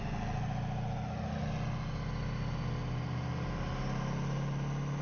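Drag-racing truck's engine idling loudly and steadily, its low note shifting a little about three and a half seconds in.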